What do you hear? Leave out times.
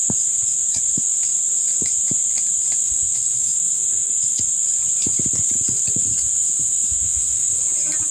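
Steady high-pitched chorus of insects, with a few faint sharp clicks and soft rustles scattered through it.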